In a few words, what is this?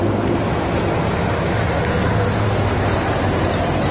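pickup truck engine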